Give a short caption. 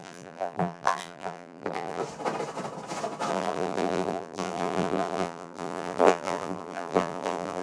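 Hand work on a window frame.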